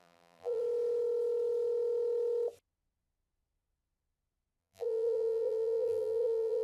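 Telephone ringback tone on a recorded call: two long, steady beeps of about two seconds each, a little over two seconds apart, heard while the called phone rings unanswered.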